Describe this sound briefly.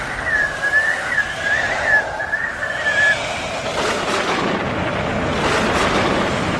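Strong tornado wind blowing as a loud, rough, steady noise.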